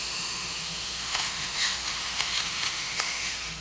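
Amusewit battery-powered electric pepper grinder running for nearly four seconds: a steady small-motor whir with scattered sharp cracks as the peppercorns are ground, stopping near the end.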